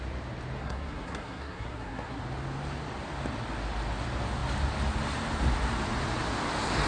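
Steady rumble and hiss of road traffic, growing louder toward the end.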